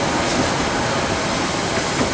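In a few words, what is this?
steam train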